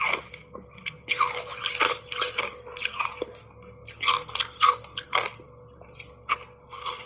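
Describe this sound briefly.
Ice coated in matcha powder being bitten and chewed close to a clip-on microphone: a rapid, irregular run of crisp crunches.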